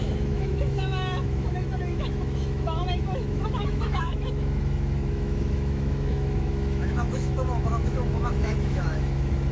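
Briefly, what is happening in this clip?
An engine running steadily at an unchanging pitch, with people's voices talking over it.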